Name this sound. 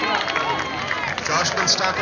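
crowd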